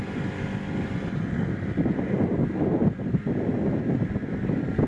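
Wind buffeting the microphone of a motorboat under way, over the boat's engine running steadily and the hull moving through the water.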